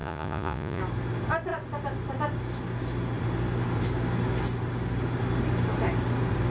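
Grooming shears snipping the dog's hair a few times, short sharp clicks between about two and a half and four and a half seconds in, over a steady low machine hum.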